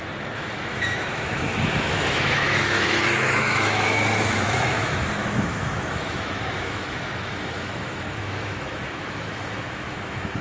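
Street traffic with one motor vehicle passing close by. Its engine and tyre noise swell to a peak a few seconds in, then fade into the general traffic hum.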